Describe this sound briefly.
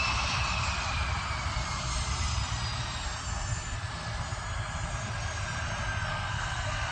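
Honeywell TFE731 turbofan engines of a Raytheon Hawker 800XP business jet running, a high whine that slides slowly down in pitch over a steady low rumble.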